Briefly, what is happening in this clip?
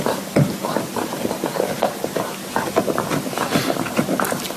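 Scattered soft clicks and knocks of a baby's fingers and a golden retriever's teeth working at a hard chew bone held in the dog's mouth.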